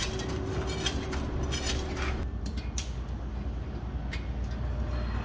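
Repeated light metallic clinks and taps of steel wheel nuts being handled and run on by hand onto the hub studs of a truck wheel, over a steady low hum.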